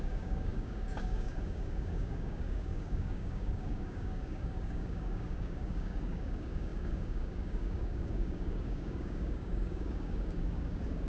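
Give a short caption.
City street traffic: a steady low rumble of passing cars and engines.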